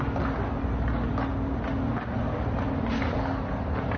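Road traffic on a city street: a low engine rumble with a steady hum that stops about four seconds in, and a few short knocks.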